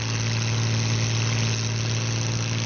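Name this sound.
aircraft engine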